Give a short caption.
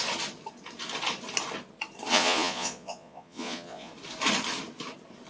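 A toddler drinking miso soup from a cup, tipped up to the bottom.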